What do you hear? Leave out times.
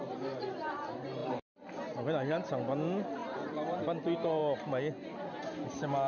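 Several people talking at once in lively, overlapping chatter.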